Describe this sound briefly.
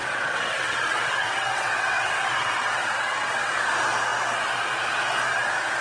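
Handheld hair dryer running continuously, blowing air through long hair as it is dried, with a steady rushing sound.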